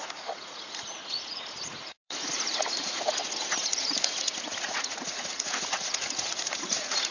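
A ridden horse's hoofbeats on a sand arena, a run of soft repeated footfalls at trot and canter. The sound drops out completely for a moment about one and a half seconds in, then returns a little louder.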